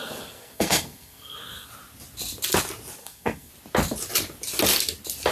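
Scattered light knocks and clicks of plastic toys and figures being handled and shifted on a tabletop, about six separate taps.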